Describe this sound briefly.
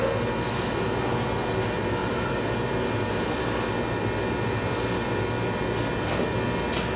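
Hydraulic power unit of a 16-ton forging press, electric motor and pump running steadily with a constant hum, loud throughout. The press is running so that way lube can work into its new bronze slide wear plates.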